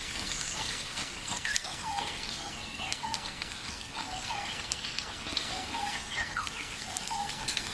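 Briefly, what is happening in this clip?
Jungle birdsong.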